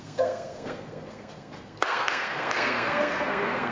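A race starter's pistol fires about two seconds in, a sharp crack that sets off a loud wash of stadium crowd cheering that slowly fades. A short voice call, typical of the starter's "set" command, comes about half a second in.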